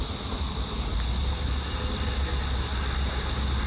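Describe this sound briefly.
A low, steady rumble that grows gradually louder, of the kind an aircraft passing overhead makes, with a steady high-pitched hum above it.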